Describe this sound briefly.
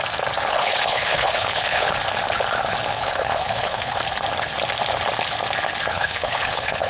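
Pieces of boiled pork intestine deep-frying in hot oil, the oil sizzling and crackling hard.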